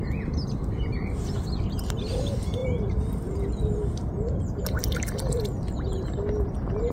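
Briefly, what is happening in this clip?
Mute swan feeding at the water's edge, dabbling its bill in the water with small splashes and drips.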